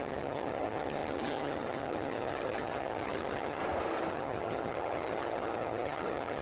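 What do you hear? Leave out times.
Pacific Electric "Hollywood" interurban car running on the rails, heard from behind the motorman.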